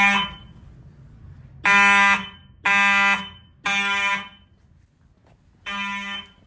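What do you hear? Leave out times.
FCI mechanical fire alarm horns blaring in the temporal-three evacuation pattern.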